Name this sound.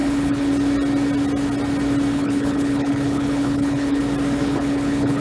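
hum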